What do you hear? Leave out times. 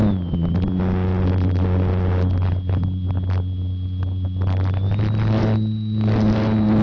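Electric motor and propeller of a GWS Slow Stick RC plane, heard from the camera riding on board: a loud steady drone with a high whine.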